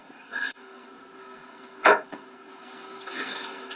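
A sharp metallic click about two seconds in, followed by a fainter tick, as the drill press's spring-returned feed handles are worked and let go.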